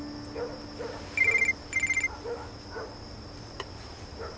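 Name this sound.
mobile phone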